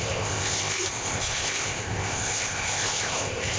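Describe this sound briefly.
Backpack brush cutter engine running under load, its pitch rising and falling as the blade cuts through ferns and undergrowth, with scattered sharp ticks.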